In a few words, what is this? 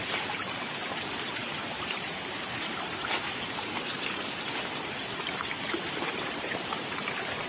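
stream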